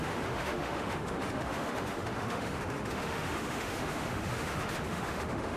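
Steady, loud roar of violent wind with a deep rumble underneath, unbroken and without distinct impacts.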